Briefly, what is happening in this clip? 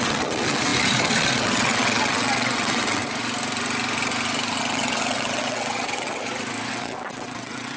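Motorcycle tricycle's small engine running steadily as it drives along, heard from inside the sidecar.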